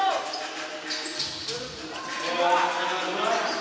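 A basketball being dribbled on a hardwood court in a large indoor gym, with players' voices calling out during play.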